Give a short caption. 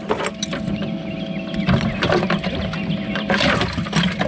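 Birds chirping in the background, with a run of sharp knocks and thumps on the bass boat as the angler handles his catch.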